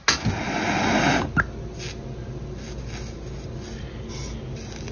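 Gas torch hissing while heating the end of copper tubing, louder for about a second at the start, then steadier; a single sharp click just before one and a half seconds in.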